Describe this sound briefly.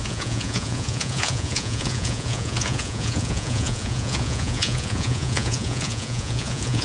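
Steady ambient noise bed with a constant low hum and scattered crackles and ticks throughout, of the kind used for rain or crackling-fire sleep sounds.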